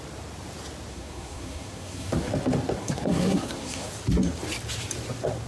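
A cardboard trading-card blaster box is picked up and handled with a nitrile-gloved hand: faint rustling and light scrapes, with a single soft knock about four seconds in.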